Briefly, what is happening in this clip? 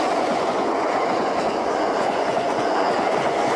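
A train running along the line: a steady noise of wheels on rails.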